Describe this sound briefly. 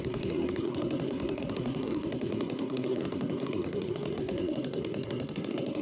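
Ryobi top-handle chainsaw's small two-stroke petrol engine being test-run.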